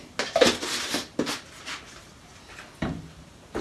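A few short knocks and rustles of a plastic powder tub and a glass jar being handled and set down on a tiled counter, most of them in the first second and a half, with a couple of softer taps near the end.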